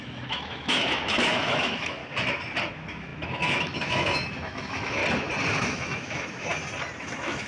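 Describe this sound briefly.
Manitou TLB 844S backhoe loader's diesel engine running while its arm breaks down brick walls: repeated knocks and crashes of falling masonry, bamboo and metal sheeting, with several heavier collapses along the way.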